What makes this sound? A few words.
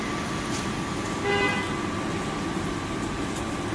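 ambience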